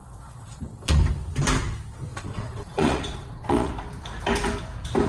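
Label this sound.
footsteps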